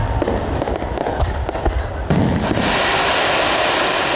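Fireworks display: aerial shells bursting with a rapid string of bangs and pops, then a heavier boom about two seconds in, followed by a sustained loud hiss.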